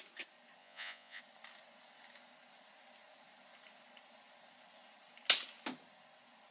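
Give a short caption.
Toy Nerf dart blasters firing.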